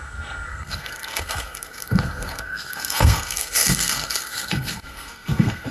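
Someone moving about and handling things at a camp table: scattered soft knocks, thuds and rustles, the loudest a single sharp knock about two and a half seconds in.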